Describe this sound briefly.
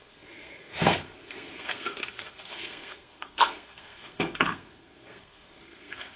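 Hard plastic clicks and knocks of cordless tool batteries being pulled out of and slid into Milwaukee M12 stubby impact wrenches, about six separate strokes.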